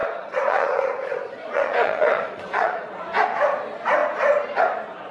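A bull terrier barking over and over, about two to three barks a second, without a break.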